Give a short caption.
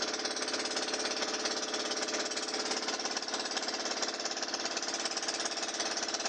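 Outrigger boat's engine running steadily under way, a fast, even chugging with a hum.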